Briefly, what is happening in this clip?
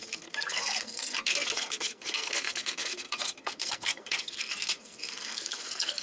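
A wet plastic monitor housing and its metal chassis being scrubbed with a scouring pad and rinsed with water, with scratchy rubbing, splashing and frequent knocks and clatter as the parts are handled.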